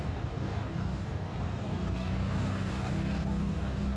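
Steady low hum and rumble of workshop machinery, with no sharp crackle or impacts.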